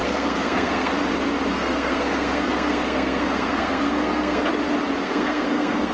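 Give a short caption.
Forestry harvester running under load as its head works a tree.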